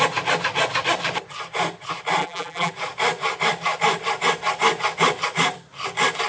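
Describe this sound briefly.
Hand saw cutting into a softwood board with quick, even back-and-forth strokes, its blade guided flat against a wooden block.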